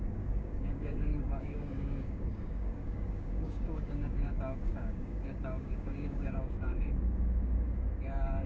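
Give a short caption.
Steady road and engine rumble heard from inside a car's cabin while driving at speed.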